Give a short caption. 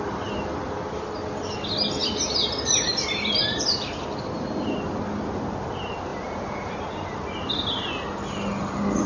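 Small birds chirping and twittering.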